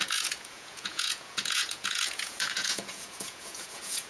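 Adhesive tape runner being pressed and drawn across small paper cut-outs, laying glue: a string of short, scratchy strokes.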